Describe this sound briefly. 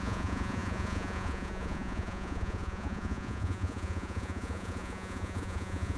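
Scag Cheetah zero-turn mower's 34-horsepower engine running steadily under way.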